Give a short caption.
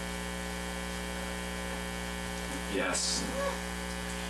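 Steady electrical mains hum from the stage's sound system. Faint pitched sounds lie over it.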